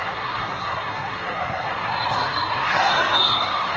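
Echoing hall noise of an indoor volleyball tournament: crowd chatter, volleyballs being hit and bouncing on the courts, and shrill whistle-like tones in the second half, with a shout about three seconds in.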